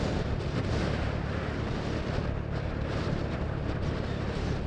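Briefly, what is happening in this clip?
Genuine Buddy 150cc scooter engine on the move.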